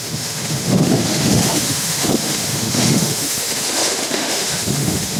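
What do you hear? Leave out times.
Wind buffeting the microphone of a camera carried at speed down a snow slope, in uneven low gusts, over a steady hiss of sliding across the snow.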